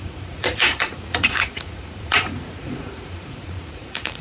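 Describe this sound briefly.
Small plastic makeup jar and plastic spatula clicking and tapping as they are handled.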